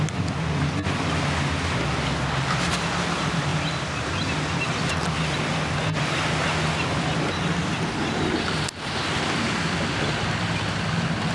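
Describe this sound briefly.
A boat engine running steadily under way, with water rushing past the hull and wind buffeting the microphone.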